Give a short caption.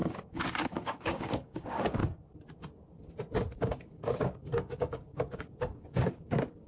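Clear plastic refrigerator storage bins, drawers and bottles being handled and set onto shelves: a dense, uneven run of plastic clicks, taps and knocks.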